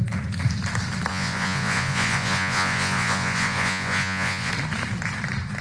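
Audience applauding, many hands clapping together; the applause builds just after the start and tapers off near the end.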